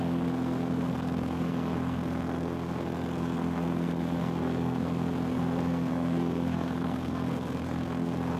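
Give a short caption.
Cessna 182P's six-cylinder Continental O-470 engine and propeller running steadily at power as the plane climbs out after takeoff, heard from inside the cabin as a loud, even drone with a strong low hum.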